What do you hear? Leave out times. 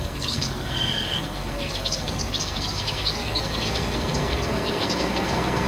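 Small birds chirping and twittering, faint.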